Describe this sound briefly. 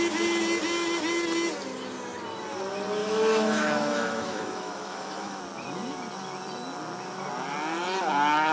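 Small petrol engine of a grass-cutting machine running fast.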